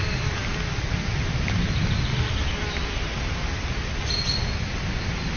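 Forest ambience: a steady low buzzing hum, with a short high bird chirp right at the start and another about four seconds in.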